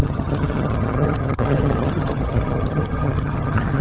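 Motorcycle engine running steadily at low speed, with a brief break in the sound about one and a half seconds in.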